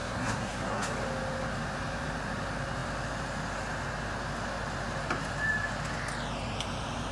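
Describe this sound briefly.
Volvo crawler excavator's diesel engine running steadily while it works, with a low hum that comes and goes and a few short clinks of debris.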